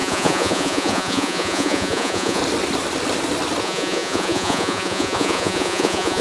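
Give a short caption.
Steady trickling and splashing of water in a pond crowded with swimming turtles, with no break or change in level.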